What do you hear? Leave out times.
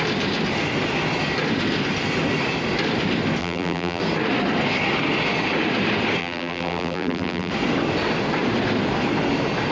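Automatic corrugated carton box stitching machine running, a steady mechanical clatter from its feed rollers, conveyor and stitching head.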